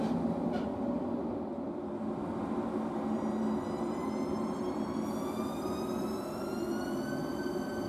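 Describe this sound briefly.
ČD class 471 CityElefant double-deck electric unit running in past the platform: wheel and rail rumble swells to its loudest as the unit goes by, with a faint electric whine falling in pitch.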